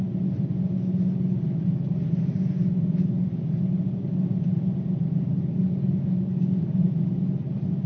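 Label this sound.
hum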